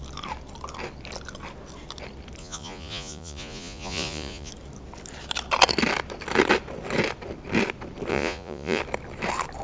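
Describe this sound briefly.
Close-miked crunching of Pringles potato crisps.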